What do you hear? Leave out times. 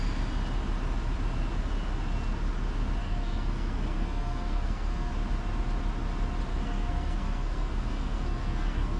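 Grove mobile crane's diesel engine running steadily as the crane lowers a heavy load, a constant low rumble.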